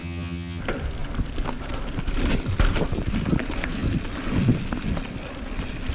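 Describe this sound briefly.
Mountain bike ridden down a dirt singletrack: tyres rolling over dirt and roots, the bike rattling over bumps with many short knocks, and the rear freehub ratcheting as the rider coasts.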